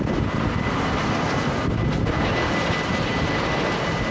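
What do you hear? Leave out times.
Freight train of VTG hopper wagons rolling steadily past at the level crossing, a continuous rumble with wheels knocking over rail joints and a faint steady high squeal.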